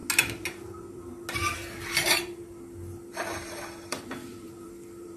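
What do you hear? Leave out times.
Metal cake server and knife scraping and knocking against a glass serving plate and a ceramic plate as a slice of set pudding is lifted and served.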